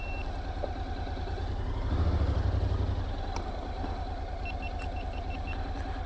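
Motorcycle engine running at low speed as the bike rolls slowly, with a steady pulsing rumble. It gets louder briefly about one and a half seconds in, then settles back.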